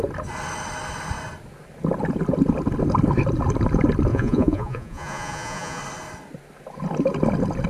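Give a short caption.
A scuba diver breathing underwater through a regulator.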